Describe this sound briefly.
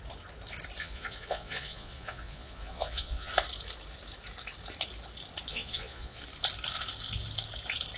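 Raw prawns frying in hot oil in a clay pot.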